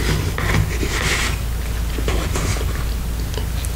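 A metal fork scraping and clicking against a plastic TV-dinner tray while cutting out a piece of brownie. Faint and scratchy, loudest a little over a second in.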